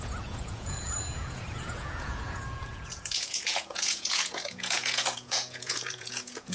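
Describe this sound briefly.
A low, even hum of distant city ambience.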